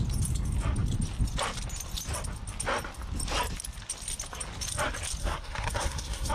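Dog giving several short whimpers and yips, about one a second, over a steady low rumble.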